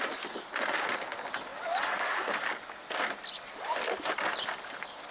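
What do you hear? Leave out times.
A folding CIGS solar panel and its cables being handled on a table.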